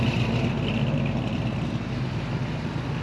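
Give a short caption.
A motor vehicle's engine running steadily with road noise: a constant low drone with no clear change in pitch.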